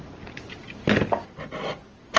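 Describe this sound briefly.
Kitchen scissors snipping green onions amid rustling.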